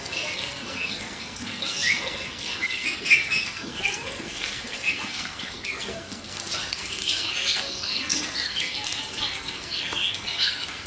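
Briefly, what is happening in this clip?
A flock of young Khaki Campbell ducklings peeping.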